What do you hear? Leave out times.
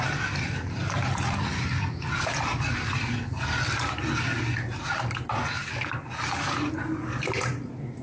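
Steel ladle stirring milk in a steel pan: liquid swishing with irregular scrapes and light clinks of the ladle against the pan, over a low steady hum. The milk is curdling with lemon juice, splitting into chhena and whey.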